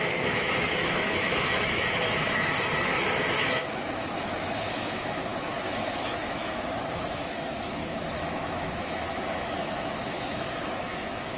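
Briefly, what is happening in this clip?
Twin turboprop engines of a Citilink ATR 72-600 running with propellers turning, a steady engine whine and propeller noise.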